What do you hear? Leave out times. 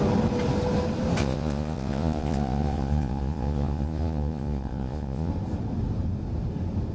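Airbus A380's GP7200 engines and airflow heard from inside the cabin while on the ground: a loud steady rush.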